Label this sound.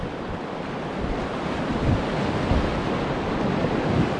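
river rapids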